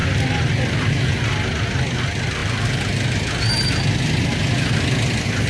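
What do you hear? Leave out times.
Steady rain falling on an umbrella held just overhead: an even hiss with a low rumble underneath.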